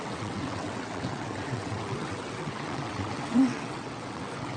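River water rushing over rocks in a steady rush. A brief voice sound, the loudest moment, about three and a half seconds in.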